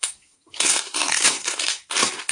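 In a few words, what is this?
snack wrapper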